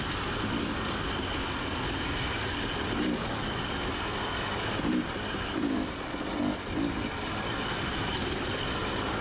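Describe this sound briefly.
Husqvarna TE300i two-stroke dirt bike engine under way, its pitch rising and falling several times as the throttle is worked, over a steady rushing noise.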